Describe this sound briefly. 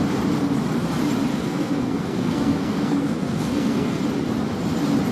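A freight train of empty container flat wagons running fast past a station platform: a steady loud rumble and clatter of wheels on rail.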